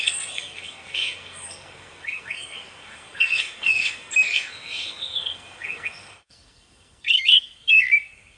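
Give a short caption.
Small birds chirping busily, many quick chirps overlapping.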